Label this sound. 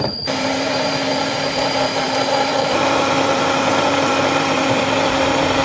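blender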